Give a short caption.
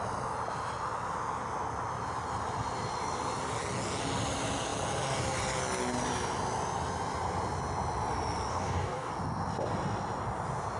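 RC helicopter's rotor and motor running steadily in flight.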